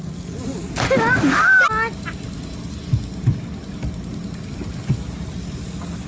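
A body splashing into a swimming pool about a second in, a belly flop off the diving board, with a child's shout over the splash. A few faint knocks follow.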